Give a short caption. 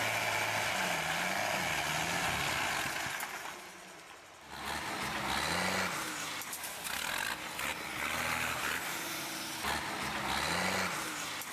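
Diesel engine of an off-road trial truck labouring up a steep rocky slope, revving up and down again and again as the driver works the throttle, over the rumble and scrabble of the climb.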